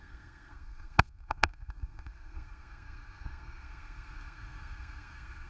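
Wind rushing over a camera microphone in paragliding flight: a steady low rumble with an airy hiss. A little over a second in come three sharp clicks close together.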